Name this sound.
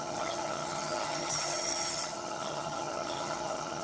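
dental equipment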